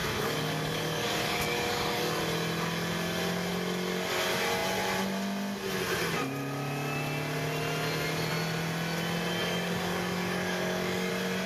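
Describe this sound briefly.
Lotus Europa GT 1600's engine heard from inside the cabin, driven flat out in a hill-climb race.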